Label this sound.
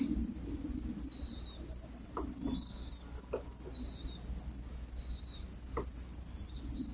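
cricket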